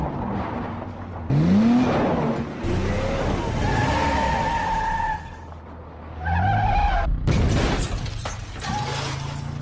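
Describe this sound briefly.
Demolition derby cars revving and skidding with tyres squealing, broken by several sudden crashes of crunching metal and breaking glass as the cars ram each other.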